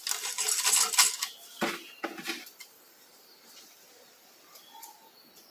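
Rustling and scraping of a piece of nubuck leather being drawn out from under a sewing machine's presser foot and handled, followed by two short knocks a little after one and a half seconds in, then faint ticks.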